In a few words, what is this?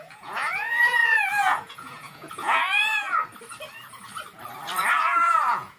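animal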